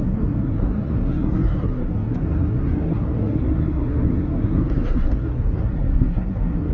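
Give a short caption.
Steady engine hum and tyre rumble of a car driving on an asphalt road, heard from inside the cabin, with a faint steady whine above it.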